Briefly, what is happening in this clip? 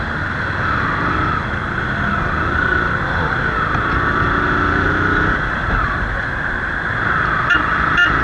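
Steady running noise of a motorcycle riding through city traffic.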